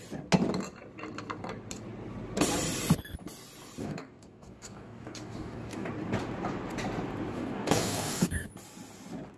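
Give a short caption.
Branson ultrasonic welding press cycling on plastic road-reflector parts.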